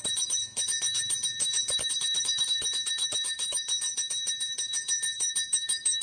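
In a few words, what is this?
hand bell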